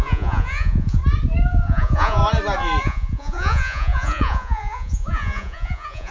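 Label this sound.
children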